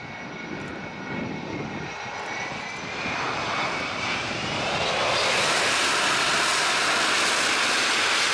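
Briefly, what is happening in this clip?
Airbus A330-200 jet, with Pratt & Whitney PW4000 turbofans, rolling out after touchdown.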